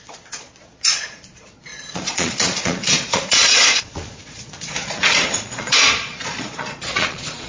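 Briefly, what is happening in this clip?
Hammer knocking old ceramic tiles off a kitchen wall.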